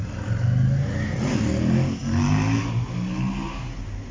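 Diesel train engine revving up under power, its pitch rising and falling, loudest in the middle and easing off near the end.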